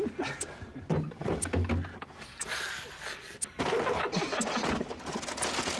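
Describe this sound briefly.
Knocks and taps of hands and objects on a wooden table.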